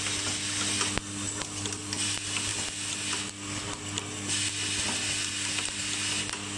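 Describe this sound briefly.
An automatic silver contact riveting machine running: a steady hum under continuous mechanical rattling. The rattling swells into louder, higher stretches that come and go.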